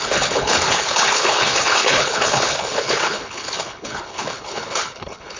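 Plastic snack packaging crinkling and rustling as it is handled and opened, with a sharp crackle about one and a half seconds in; the crinkling thins out toward the end.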